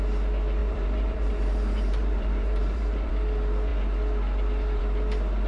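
Tractor engine and drivetrain running steadily under way, heard from inside the cab: a heavy low rumble with a steady whine.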